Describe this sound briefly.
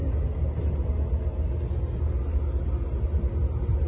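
Heavy diesel machinery, a port grab crane and an excavator working a cargo ship's hold, running with a steady low rumble.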